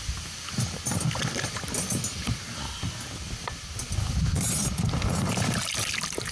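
Water sloshing and splashing around a small boat, with scattered knocks; the splashing gets louder about four and a half seconds in and again near the end.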